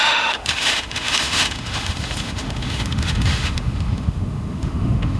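A plastic food bag crinkling, with a sharp click about half a second in, for the first second or two, then low wind rumble buffeting the microphone.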